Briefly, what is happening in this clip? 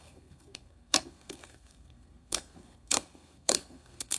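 Pink fluffy slime being poked, pulled and stretched by hand, giving off sharp crackles and pops.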